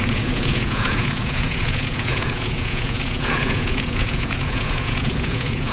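Bicycle tyres rolling fast over a packed dirt trail: a steady gritty rumble with small rattles and ticks.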